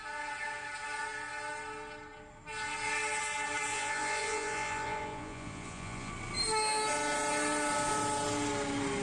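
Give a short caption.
Multi-note air horn of a KAI diesel locomotive sounding three long blasts as the express train approaches, the warning signal drivers give when running through a station.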